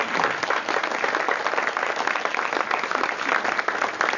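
A small group of people applauding, with many hand claps overlapping.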